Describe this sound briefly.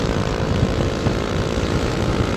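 Motorbike engine running at a steady cruising speed with an even drone, under road noise.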